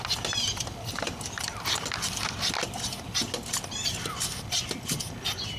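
Hand pump of a radiator pressure tester being worked, a run of irregular clicks, pressurizing the cooling system to find a coolant leak.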